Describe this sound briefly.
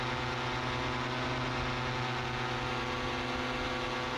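Paramotor engine and propeller running steadily in flight at a constant throttle, a continuous pitched drone over a hiss of rushing air.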